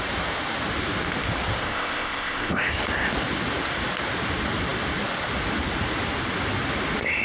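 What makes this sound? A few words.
whisper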